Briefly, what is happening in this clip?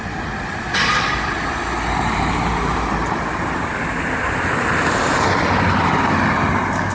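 City street traffic recorded on a phone: a steady rumble of passing vehicles.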